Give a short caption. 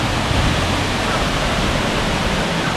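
A vehicle engine's low, steady hum over an even rush of water noise.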